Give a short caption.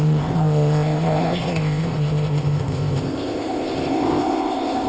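Renault Super 5 GT Turbo's turbocharged four-cylinder engine heard from inside the cabin, driven hard at full rally pace: the note climbs through the revs and drops sharply again and again as the driver shifts gears and lifts off.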